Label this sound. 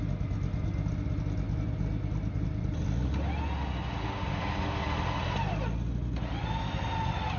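truck engine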